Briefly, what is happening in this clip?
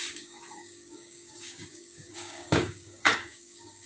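Kitchen storage containers being handled.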